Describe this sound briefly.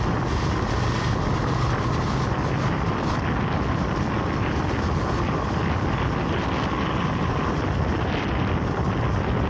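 A vehicle on the move: its engine runs steadily under a loud rush of wind on the microphone.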